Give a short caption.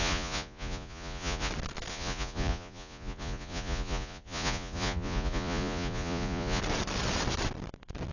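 Harsh, irregular crackling and popping static, with a few brief dropouts.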